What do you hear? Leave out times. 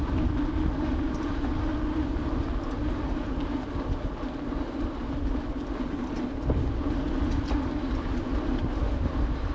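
Bicycle rolling along a paved path: the steady rumble and hum of the tyres, with wind rushing over the microphone.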